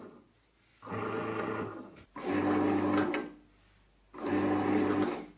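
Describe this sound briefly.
Granulated sugar rustling as it pours into a bread maker pan.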